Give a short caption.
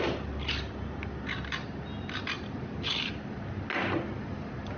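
Handling noise from preparing a network cable for an RJ45 plug: a string of short clicks, ticks and rustles as the wire pairs are worked and the crimping tool and cutters are picked up and set down.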